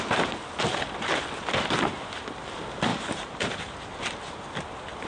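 An irregular run of sharp wooden knocks and clunks, about a dozen in five seconds, the loudest near two seconds in and again at the very end, as logs and wood are handled on a woodpile.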